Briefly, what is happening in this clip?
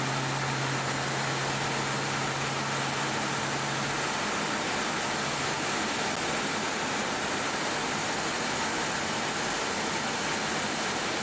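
Steady rushing cockpit noise of a Tornado GR4 in flight.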